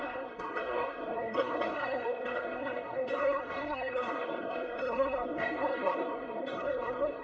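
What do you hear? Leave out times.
A peal of swinging bronze church bells, heard close up inside the belfry. The set is two 1952 Rincker bells and a 1759 Johann Peter Bach bell.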